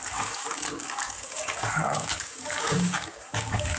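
Plastic courier mailer bag crinkling and rustling in irregular bursts as it is handled and opened.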